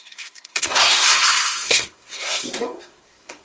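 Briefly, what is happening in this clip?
Shears cutting sheet metal along a scribed line.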